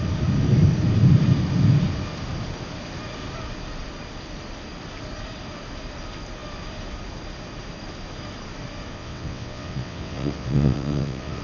Evening in the interior of Minas Gerais, Brazil.
Mosquitoes and light rain with thunderstorms.
belo-horizonte, brasil, brazil, cachoeiras, countryside, field-recording, minas-gerais, Mosquitoes, nature, rain, rio-acima, rural, tangara, thunderstorm